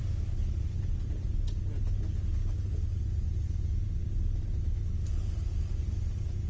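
Shrimp trawler's diesel engine running with a steady, loud low rumble, heard inside the wheelhouse. A couple of faint clicks sound over it, one about one and a half seconds in and one near the end.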